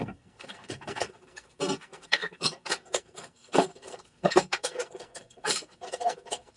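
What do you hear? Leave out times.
Metal bar clamps being loosened and pulled off a bent-wood lamination form, clanking and rattling against each other and the wood.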